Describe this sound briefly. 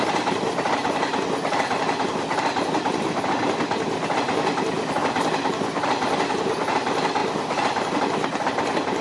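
WDM3A ALCo diesel locomotive sounding its multi-tone horn in two blasts.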